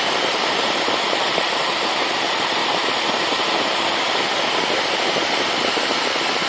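High-speed 120 mm axial fan running close by, a steady rush of air blowing through a small water-cooling radiator, with a faint steady hum.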